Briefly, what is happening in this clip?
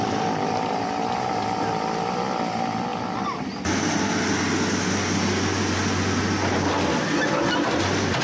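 Halla 130W wheeled excavator's diesel engine running under load while its bucket scrapes and scoops broken concrete, with repeated knocks and clanks of rubble.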